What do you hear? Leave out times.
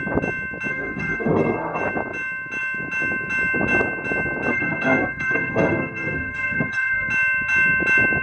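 Railway crossing warning bell ringing steadily with an even beat.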